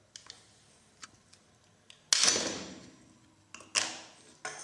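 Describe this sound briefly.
Hand-held plastic pipe cutter closing on 25 mm blue MDPE water pipe: a series of small clicks as the handle is squeezed.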